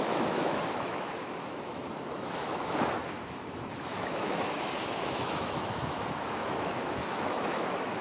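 Ocean surf: a steady wash of waves, with a brief swell a little after two and a half seconds in.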